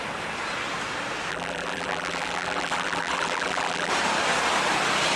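Steady rushing outdoor background noise in a forest, growing a little louder about two and a half to four and a half seconds in.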